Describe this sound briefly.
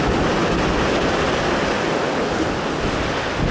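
Ocean surf breaking and washing over shoreline rocks, a steady rushing wash, with wind buffeting the microphone.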